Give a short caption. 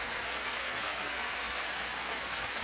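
Steady rain falling on the forest and pattering on the camp tarp overhead.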